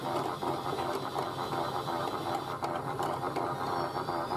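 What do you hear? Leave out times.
Chad Valley toy washing machine running, its small motor and plastic gears making a fast, steady rattling clatter as the drum tumbles the clothes.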